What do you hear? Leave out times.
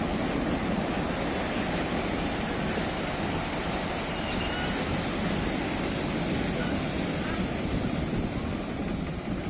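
Sea surf: small waves breaking and foam washing up over sand in a steady rush that swells a little now and then.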